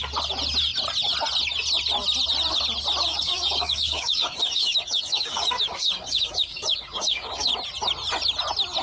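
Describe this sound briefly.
A pen of young domestic chicks peeping continuously.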